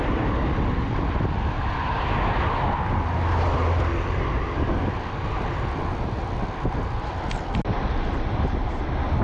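Steady rush of wind on the microphone and road noise from a road bike riding at speed, its camera mounted on the handlebars.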